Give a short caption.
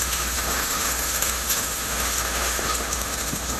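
Salmon patties frying in hot oil in a skillet: a steady sizzle with fine crackles.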